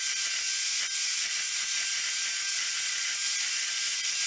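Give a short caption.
Evolution R355 14-inch carbide-tipped metal-cutting chop saw running at full speed with a steady high whine as its blade cuts through steel rebar.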